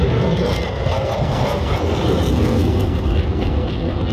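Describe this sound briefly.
F-16 fighter jet's single engine running loud as the jet passes low overhead.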